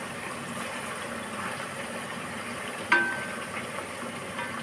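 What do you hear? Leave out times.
Potato fries sizzling in hot oil in a granite-coated pot while a wooden spatula stirs them, knocking on the pot a few times so that it rings briefly.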